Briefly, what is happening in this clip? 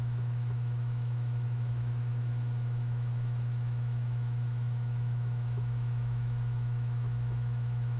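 Loud, steady low electrical hum with faint higher tones above it, unchanging throughout.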